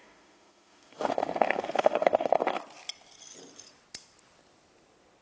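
Air blown through a straw into soapy paint-water in a plastic cup, bubbling in rapid gurgles for about a second and a half as the foam builds up. A fizzy crackle of foam follows, then a single sharp plastic or spoon click.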